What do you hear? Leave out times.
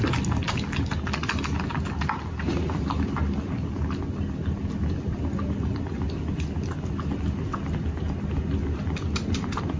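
Two kittens suckling milk from the silicone teats of a pacifier feeding bowl: quick, irregular wet sucking clicks and smacks over a steady low rumble.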